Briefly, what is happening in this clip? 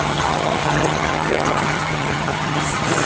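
Outdoor ambience.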